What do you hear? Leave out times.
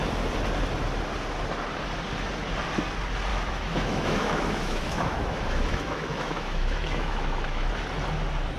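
Steady rushing noise of wind over the microphone of a camera mounted outside a Jeep Wrangler Rubicon, mixed with its 35-inch tyres rolling over a dirt trail as it drives along.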